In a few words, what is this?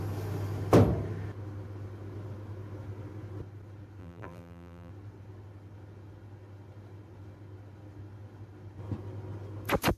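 nail gun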